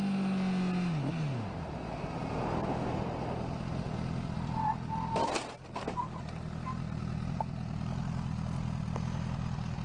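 Motorcycle engine with its revs dropping, then idling steadily. About halfway through, a brief high squeak and then a short sharp impact: the car striking the bike.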